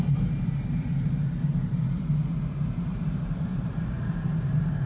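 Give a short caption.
Steady low hum of a car's engine and running gear, heard from inside the cabin as the car moves slowly.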